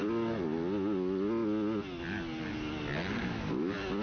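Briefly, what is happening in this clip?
Yamaha motocross bike engine heard from onboard, revving up and dropping back over and over as the rider works the throttle and gears around a dirt track. It is loud throughout, with brief drops when the throttle is shut.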